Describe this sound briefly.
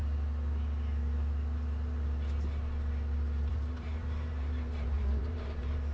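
Komatsu 875 forwarder running steadily, heard from inside the cab: a low diesel drone with a humming tone that comes and goes as the crane's hydraulics work the grapple and logs.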